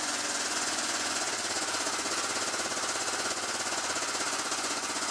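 Yamaha Big Bear 4x4 ATV's single-cylinder four-stroke engine idling with a steady rapid beat, warming up just after a surprise cold start at about −20 degrees.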